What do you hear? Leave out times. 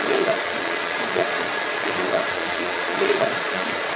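3D printer running a print.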